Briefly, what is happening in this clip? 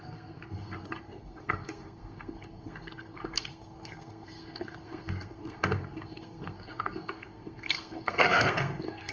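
Close-up eating sounds: chewing and biting fried chicken.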